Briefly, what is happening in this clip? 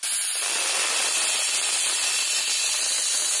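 Angle grinder with a thin cutting disc cutting through a steel bar, a steady hissing grind.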